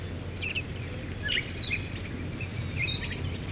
Wharton State Forest, NJ, USA - Penn Swamp Dawn
Two brief, joined recordings of a single dawnchorus at Penn Swamp located deep off the beaten track in Wharton State Forest. (Fostex FR2-LE; AT3032)